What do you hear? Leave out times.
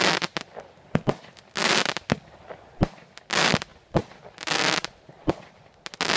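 Fireworks firing a long rapid series of shots.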